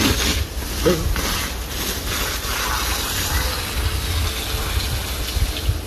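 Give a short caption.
Water spraying hard from a garden hose onto a sheep's fleece and a plastic slatted floor.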